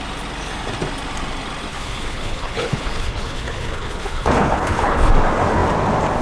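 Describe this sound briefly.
Ford Mustang rolling slowly past at low speed, its engine running and tyres on pavement, the sound growing louder as it nears.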